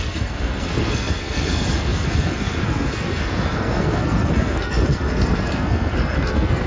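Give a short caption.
Freight cars rolling through a rail yard, their wheels clacking over rail joints with intermittent high-pitched wheel squeal, over the steady low rumble of diesel locomotives.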